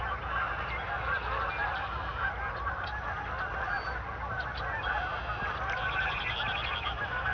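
A large flock of Canada geese honking, many overlapping calls running together into one continuous chorus.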